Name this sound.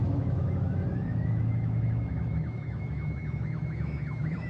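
car siren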